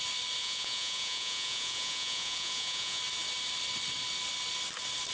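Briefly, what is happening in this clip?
Dough strips deep-frying in hot oil, a steady sizzle.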